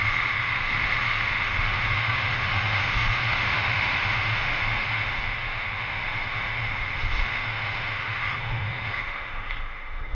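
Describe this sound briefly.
Wind rushing over a GoPro HD's microphone and the tyres of a Scott Scale 10 mountain bike rolling fast on asphalt during a downhill run.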